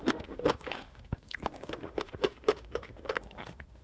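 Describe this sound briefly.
Close-miked mukbang eating sounds: wet chewing and smacking of sauced noodles and sausage, full of crisp clicks.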